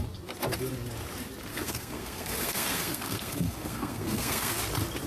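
Truck cab door being unlatched from the inside, a sharp click and knock, then scattered knocks and thumps as the door opens and someone starts to climb out. People talk in the background.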